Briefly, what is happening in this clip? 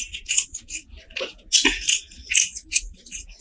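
Close-up mouth sounds of a person eating a masala-coated chicken leg: wet chewing and biting with many small clicks.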